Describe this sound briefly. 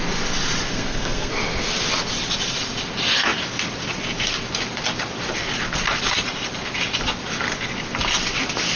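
Sheet of paper rustling and scraping as hands fold it and press down the creases.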